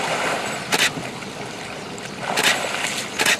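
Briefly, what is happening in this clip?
Nile crocodiles thrashing and splashing in shallow water as they tear at prey.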